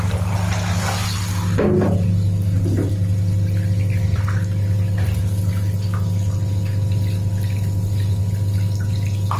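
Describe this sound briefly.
Bath water splashing around a ferret in a bathtub.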